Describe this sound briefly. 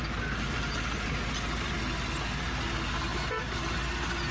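Heavy diesel earthmoving machinery running steadily.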